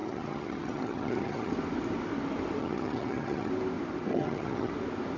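Steady low background hum, with one short knock a little over four seconds in.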